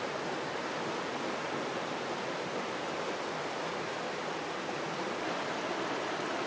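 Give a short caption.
Creek in flood, high and muddy, rushing steadily over and around snags and fallen branches: a loud, even rush of fast water.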